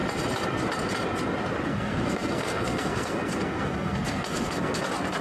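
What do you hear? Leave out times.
A BR Standard Class 9F steam locomotive, running tender-first, passes close by at the head of a rake of coaches, with the wheels clicking over the rail joints. The sound builds as the train comes up, stays loud while the coaches go by.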